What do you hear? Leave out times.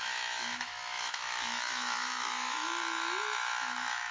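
Electric hair clippers buzzing steadily as they cut a child's hair.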